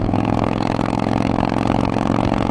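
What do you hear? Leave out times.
Harley-Davidson Forty-Eight's air-cooled 1200 cc V-twin running through a Vance & Hines aftermarket exhaust, held at a steady engine speed with a deep, even exhaust note.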